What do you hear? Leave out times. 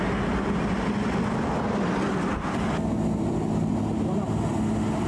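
Highway traffic: diesel buses and trucks driving past, with continuous engine noise and tyre noise on the road.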